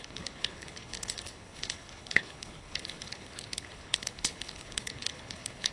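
Wood fire crackling, with irregular sharp snaps and pops several times a second and one louder pop about two seconds in.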